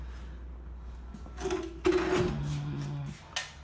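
A man's drawn-out hesitant "uh", over a faint low hum that fades out partway through, with a single sharp click near the end.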